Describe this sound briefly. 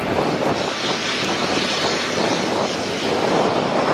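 Airbus A330-300 jet airliner on pushback: a steady rush of engine noise.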